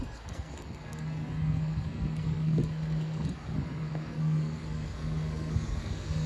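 Wind buffeting the microphone, with a steady low engine hum that comes in about half a second in and wavers in strength.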